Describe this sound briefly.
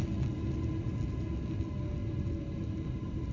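Airliner cabin noise during the landing roll: a loud, steady rumble of the jet engines and the wheels rolling on the runway.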